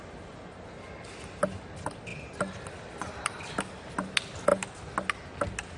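Table tennis rally: the ball clicking in quick alternation off the bats and the table, about two to three clicks a second, starting about one and a half seconds in after a quiet moment of hall ambience.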